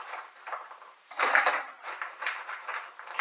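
Metal clinks, knocks and scrapes from a small bench vise being handled and adjusted: a run of short, irregular knocks, the loudest about one and a half seconds in.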